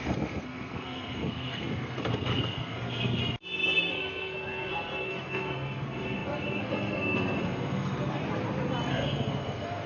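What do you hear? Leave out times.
Busy street traffic with many short vehicle horn toots sounding again and again over a steady rumble of engines.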